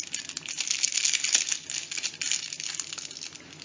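Thin clear plastic pen sleeve crinkling and crackling as a fountain pen is worked out of it. The crackles are quiet and thin out near the end.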